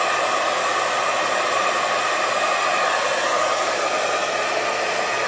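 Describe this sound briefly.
Handheld hair dryer blowing steadily, pushing wet acrylic pour paint outward into a bloom across the canvas.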